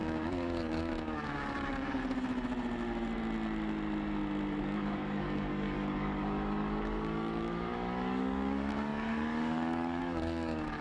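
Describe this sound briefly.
Motorcycle engine heard from the bike itself while lapping a race track.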